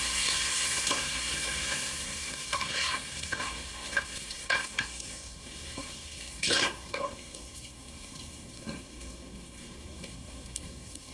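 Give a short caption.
Sautéed peppers and onions sizzling in a skillet.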